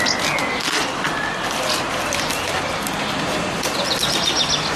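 One sharp knock about a second in, then a few lighter clicks, from wire mesh being fixed over a reed-mat wall; small birds chirp faintly in the background.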